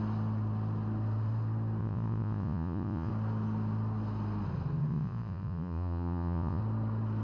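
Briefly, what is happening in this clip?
Jet ski engine running steadily at cruising throttle, its pitch dropping and climbing back several times as the throttle is eased and reopened, over the rush of water along the hull.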